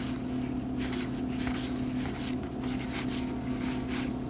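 Soft rustling and sliding of glossy 1991 Donruss baseball cards being flipped one behind another in the hands, over a steady low hum.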